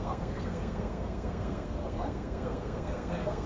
berlin: hermannplatz - the city, the country & me: 1st may riot soundwalk
soundwalk around hermannplatz, police cars, vans, trucks and water guns waiting on the revolution
the city, the country & me: may 1, 2011
Berlin, Germany, 1 May 2011, 20:13